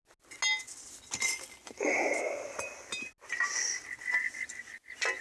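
A metal digging tool striking stones in dry, rocky soil: a few sharp clinks, the first, under half a second in, ringing briefly.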